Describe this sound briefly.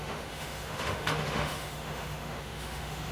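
Hydraulic excavator's diesel engine running steadily.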